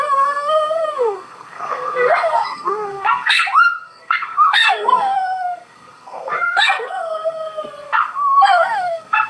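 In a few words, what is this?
dog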